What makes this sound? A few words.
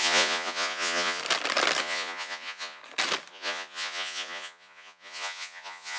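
plastic packaging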